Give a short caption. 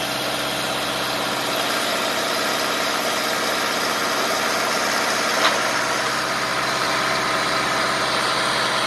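A 2009 Jarraff 75 ft 4WD tree trimmer's diesel engine running steadily as the boom is lowered, with a few brief clicks.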